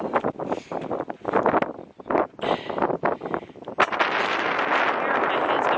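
Strong wind buffeting the microphone, gusty and uneven at first, then a steady heavy rush from about four seconds in.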